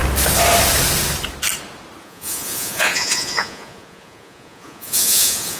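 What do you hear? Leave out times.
Hand tools and hardware as the recoil starter housing of a Yamaha 15 outboard is unbolted and lifted off.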